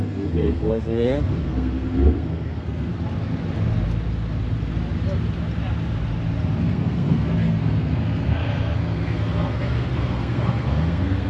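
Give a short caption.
A car engine running at changing revs, its pitch stepping and rising a few times as it pulls, with indistinct voices in the background.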